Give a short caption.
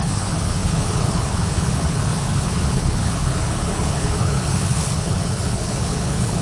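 Gas wok burner running with a steady low roar under a big steel wok of simmering sauce.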